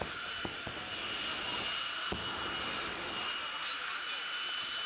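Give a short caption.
Jet car's turbine engine running while parked, a loud steady whine made of several high tones held throughout.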